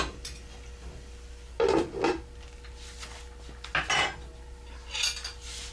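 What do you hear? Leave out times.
A cooking utensil knocking and scraping against a wok while pepper steak is stirred and mixed, in short, irregular clanks, a few of them louder clusters.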